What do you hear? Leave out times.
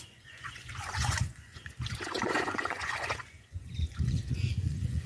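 Water trickling and sloshing in several short bursts as hands pull fish out of a wet cast net lying in shallow water.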